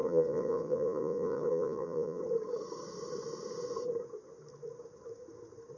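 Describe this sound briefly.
Scuba diver breathing through a regulator, heard underwater.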